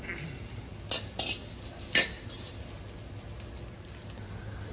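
Metal ladle scraping and knocking against a steel wok as fried noodles are tipped out onto a plate. There are three sharp clinks, the loudest about two seconds in, over a steady low rumble.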